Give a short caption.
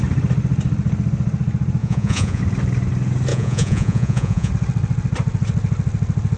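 Go-kart engine running steadily.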